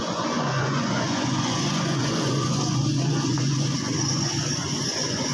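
An engine running steadily, its low hum strongest for a few seconds in the middle.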